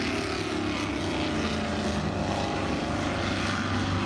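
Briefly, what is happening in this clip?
High-powered offshore racing boat engines running hard as the boats accelerate past one after another.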